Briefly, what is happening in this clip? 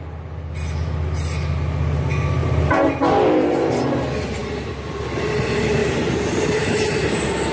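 Long Island Rail Road push-pull train, C3 bilevel cab car leading, approaching and passing.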